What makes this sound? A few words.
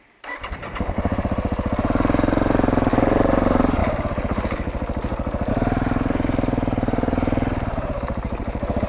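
motorcycle engine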